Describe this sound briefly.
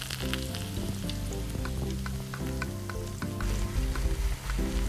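Food frying in hot oil in a miniature pan.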